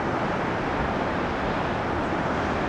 stromboli, sciara del fuego - sound of the sea
sound of the sea near the sciara del fuego, street of fire, where the lava usually goes down after eruptions